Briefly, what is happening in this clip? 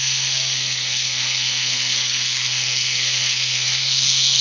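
Pen-style tattoo machine running steadily while shading skin: an even low hum under a hiss that swells and fades, with a couple of faint knocks.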